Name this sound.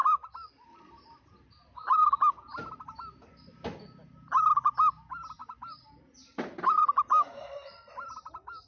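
zebra dove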